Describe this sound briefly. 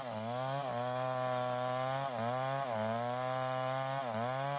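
Chainsaw engine running while ripping planks from a mango log.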